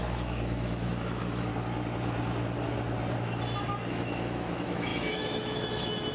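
Low, steady engine hum of a passing vehicle, fading out about four and a half seconds in, with a few thin high tones near the end.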